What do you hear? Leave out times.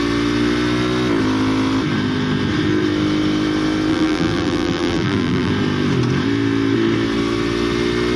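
2016 KTM Duke 390's single-cylinder engine with a de-catted (no-cat) exhaust, heard from the bike while riding. The revs repeatedly climb and drop back through gear changes and throttle on and off.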